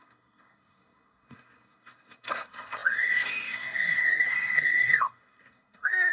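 Whistling: one long, high note held level for about two seconds that slides down at the end, then a short second note that also drops away.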